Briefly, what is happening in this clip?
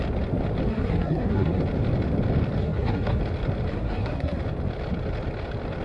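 Wind rushing over a handlebar-mounted microphone on a moving bicycle, with tyres running on tarmac and a few faint clicks from the bike.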